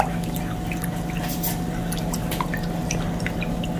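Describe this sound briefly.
A silicone spatula stirring a thin milk and yeast mixture in a glass bowl: liquid swishing with scattered light clicks and taps against the glass, over a steady low hum.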